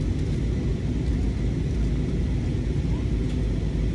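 Jet airliner cabin noise: a steady, loud low rumble of engines and rushing air, heard from inside the cabin during the approach and landing.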